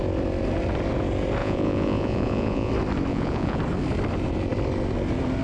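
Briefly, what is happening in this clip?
Dirt bike engine running on a trail, its pitch rising and falling again and again with throttle and gear changes, over a steady low rumble.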